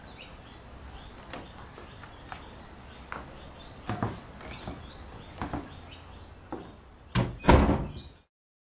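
A front door pushed shut, ending in two loud knocks a little under half a second apart about seven seconds in as it closes and latches. Birds chirp throughout, with a few small clicks before the door shuts.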